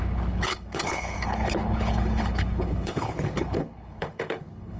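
Hard plastic rifle case being closed and latched: a string of sharp plastic clicks and knocks, with a steady low hum in the background that stops about three seconds in.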